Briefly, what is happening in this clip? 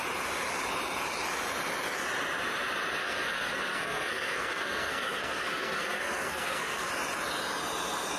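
Handheld gas torch running with a steady, rushing hiss of flame.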